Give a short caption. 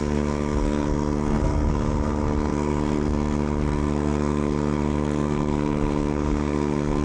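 Honda Ruckus scooter's small single-cylinder four-stroke engine running at a steady cruising speed, with wind rushing over the microphone.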